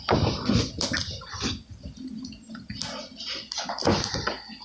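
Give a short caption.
Plastic action figure being handled, with a small plastic weapon pressed onto its wrist: irregular light plastic clicks and rustles.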